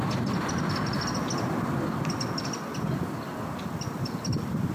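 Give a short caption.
Outdoor ambience.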